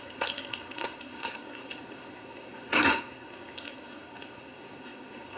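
Small clicks and taps of a screwdriver working at a screw inside a plastic earmuff earcup housing, with one louder sharp click about two and a half seconds in.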